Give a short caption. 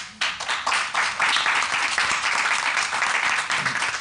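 Audience applauding.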